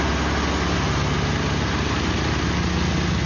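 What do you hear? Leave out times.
Scania R580 truck's V8 diesel engine running steadily.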